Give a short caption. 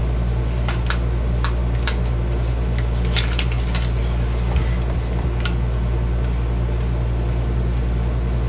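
Steady low hum with scattered light clicks and taps from plastic toy pistols being handled and twirled.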